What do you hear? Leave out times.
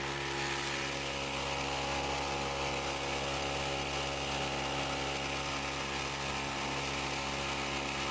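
1971 Evinrude Mate 2 hp two-stroke outboard motor running under way.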